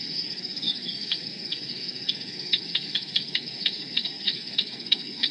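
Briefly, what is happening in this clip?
Insects calling.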